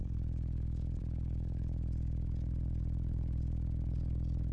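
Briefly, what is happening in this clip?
Four Orion HCCA subwoofers in a custom sixth-order bandpass box playing a bass track very loud, heard inside the car.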